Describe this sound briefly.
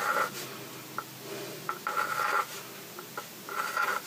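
Pencil sketching small circles on paper.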